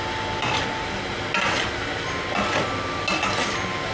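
Namak pare (fried dough snacks) sizzling in hot oil in a steel kadhai, turned over with a slotted spoon that knocks against the pan four times, about once a second.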